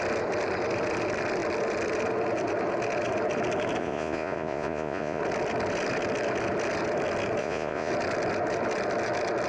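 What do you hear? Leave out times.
Steady, unbroken drone of a running engine.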